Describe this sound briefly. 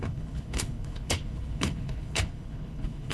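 Stiff chromium trading cards clicking as they are slid one by one from the front to the back of a hand-held stack.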